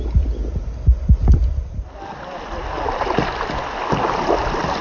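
Low thumps and rumbling from the microphone being handled, then, about two seconds in, water lapping and splashing steadily around a kayak being paddled on a river.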